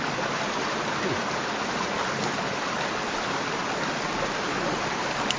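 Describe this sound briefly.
Small mountain stream running fast and steady, swollen with runoff after heavy rain. A few short sharp snaps of footsteps through brush cut in.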